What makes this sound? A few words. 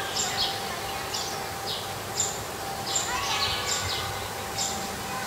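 bird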